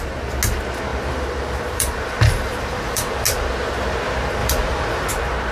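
Scattered light clicks and taps, about eight in all and irregularly spaced, as small metal and plastic parts of a CDJ-1000MK2 jog-wheel assembly are handled on the bench, over a low steady background hum.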